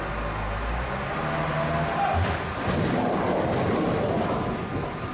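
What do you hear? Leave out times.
A timber lorry's load of logs being pushed off.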